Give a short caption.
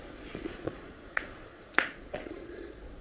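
A quiet pause with no words: a few sharp small clicks and two short breathy sounds.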